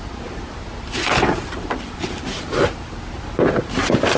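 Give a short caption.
Paper and cardboard rustling and tapping in an opened dog subscription box as a Doberman puppy noses through the packing paper.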